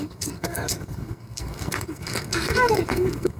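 Scattered sharp knocks and clicks, with a person's voice calling out about two and a half seconds in.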